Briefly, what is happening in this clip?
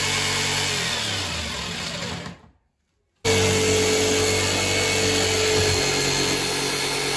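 Corded electric jigsaw cutting through a wooden butcher-block countertop, its motor running steadily.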